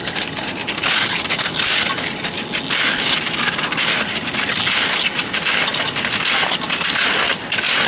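Snowshoe steps on snow, a dense, irregular crunching and crackling that starts about a second in and goes on.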